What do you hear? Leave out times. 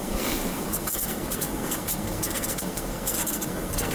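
Marker pen writing on paper: quiet, irregular scratching of the tip as words are written out.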